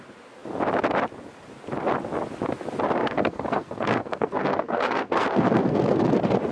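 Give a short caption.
Strong wind buffeting the microphone in irregular gusts, over the rush of a rough sea.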